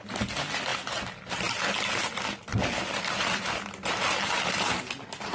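Plastic courier mailer bag crinkling and rustling as a boxed router is pulled out of it, with a single sharp thump about three seconds in.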